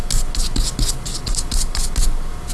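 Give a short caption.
Paintbrush working acrylic paint on a paper palette, a continuous run of soft, scratchy brush strokes and dabs.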